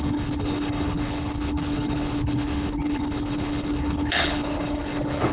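Low steady hum with one short metallic clink of a steel kitchen utensil about four seconds in, ringing briefly.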